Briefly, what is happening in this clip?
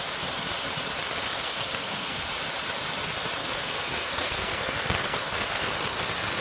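Oxy-acetylene cutting torch hissing steadily as its jet cuts through steel plate.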